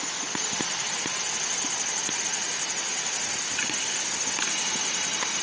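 Insects chirring in a steady, high-pitched pulsing chorus, with a handful of short sharp clicks scattered through it, the loudest about three and a half seconds in.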